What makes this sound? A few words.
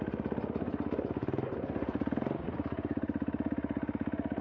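motorcycle engine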